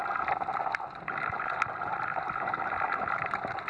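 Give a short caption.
Underwater reef ambience picked up by a submerged camera: a steady watery hiss dotted with many faint clicks.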